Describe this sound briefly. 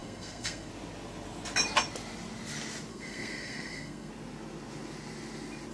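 A refrigerator being opened and rummaged.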